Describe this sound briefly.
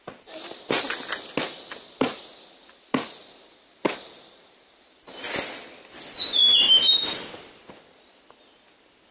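Birds chirping.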